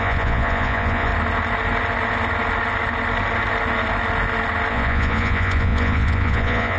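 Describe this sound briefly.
Classic racing sidecar outfit's engine running at race speed, its pitch rising and falling through the gears.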